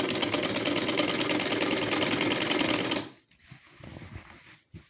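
Vintage black domestic sewing machine running fast, its needle and mechanism clattering in a quick even rhythm as it stitches the collar band onto a cotton kameez. It stops suddenly about three seconds in, and a much softer rattle follows for about a second.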